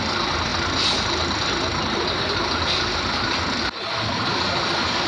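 Bus engine running amid the general din of a bus station, with voices in the background; the sound breaks off for an instant about four seconds in.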